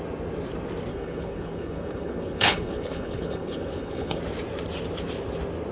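Gloved hands handling a smartphone and wiping its glass back with a paper cloth: soft rubbing and a few faint ticks, with one sharp tap about two seconds in, over a steady low room hum.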